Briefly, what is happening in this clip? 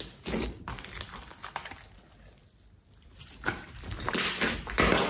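Hands squeezing and pressing a large lump of glossy slime, giving dense wet crackles and pops as it is worked. The sound comes in three long stretches with short pauses between them.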